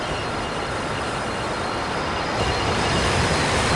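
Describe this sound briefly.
A steady rushing noise that swells and grows louder.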